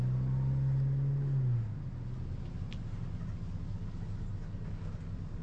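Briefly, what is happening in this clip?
An electric dirt bike being ridden across a snowy lot, with a low rumble of riding.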